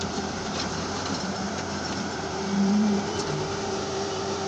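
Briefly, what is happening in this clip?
Halla HE 130W wheeled excavator's diesel engine and hydraulics running under load while digging and dumping soil, the engine note swelling and easing as the arm works.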